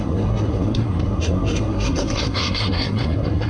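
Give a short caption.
Fur rubbing against a phone's microphone as a cat presses its head to it: a scratchy rustle with many small clicks over a steady low rumble.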